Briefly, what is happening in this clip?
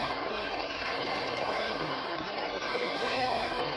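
Stainless-steel passenger cars of VIA Rail's Canadian train rolling past close by: a loud, steady rumble and rattle of wheels on the rails.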